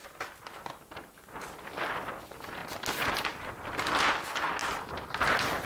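A large flip-chart sheet of paper being lifted and turned over on its easel, rustling and crackling in uneven bursts, loudest about three and a half seconds in, with a sharp crackle near the end.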